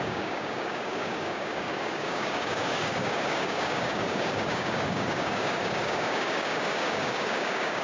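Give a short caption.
Sea waves surging and washing over rocks on a rocky shore: a steady rushing hiss that swells and eases.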